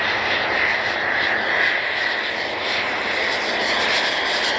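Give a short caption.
Military jet aircraft engines running loud and continuous.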